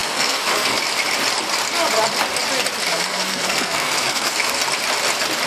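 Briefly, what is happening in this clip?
Hail pelting a corrugated roof in a heavy hailstorm: a loud, dense, unbroken clatter of countless stones striking the sheets.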